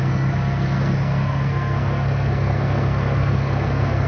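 Side-by-side utility vehicle's engine running at a steady speed, a constant low drone with no change in pitch.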